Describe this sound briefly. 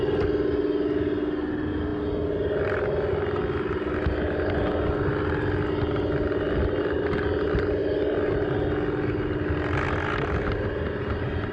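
LGB garden-scale model locomotive running along its track, its electric motor and gearbox whining steadily over the rolling rumble of the wheels.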